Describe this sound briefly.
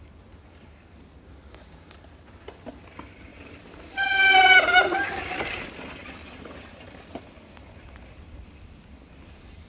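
Mountain-bike disc brakes squealing as riders brake.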